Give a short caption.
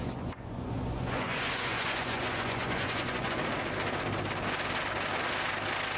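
Ground spinner firework (chakri): a few sharp clicks.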